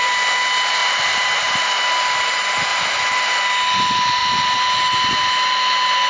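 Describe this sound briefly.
Small electric motor spinning the fan of a homemade bubble gun, a steady high-pitched whine with the rush of air from the fan.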